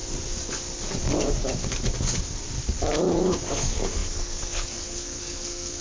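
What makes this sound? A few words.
dog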